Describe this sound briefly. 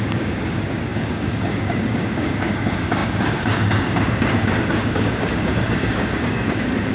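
Double-stack intermodal freight train's well cars rolling past close by.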